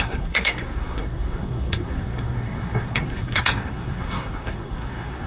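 Via ferrata carabiners clinking against each other and the steel cable: several sharp metallic clicks, bunched in two clusters about three seconds apart.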